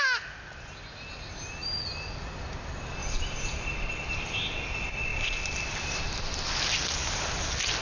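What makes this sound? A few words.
crow call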